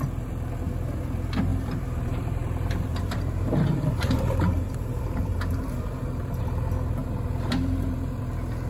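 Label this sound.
backhoe loader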